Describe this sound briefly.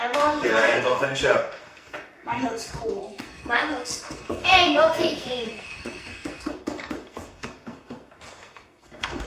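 Children's voices talking in a small room, with a few light taps between the words.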